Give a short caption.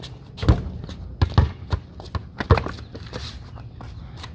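A basketball bouncing and hitting hard surfaces: a string of about eleven sharp, irregularly spaced thuds.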